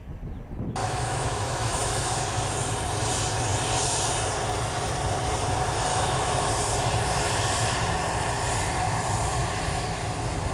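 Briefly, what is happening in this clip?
Ryanair Boeing 737-800's jet engines during its landing.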